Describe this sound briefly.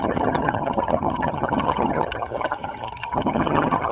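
Continuous underwater gurgling and rushing water with scuba divers' breathing bubbles, rising and falling in strength.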